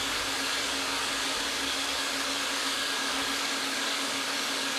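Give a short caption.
Vacuum suction floor of a rug-washing machine running, pulling rinse water down through a wet wool rug.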